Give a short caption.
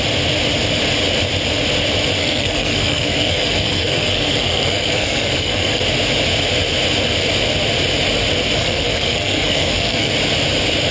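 Steady, loud engine and rushing air noise inside the closed cockpit of a small military-style trainer aircraft in flight, unchanging throughout.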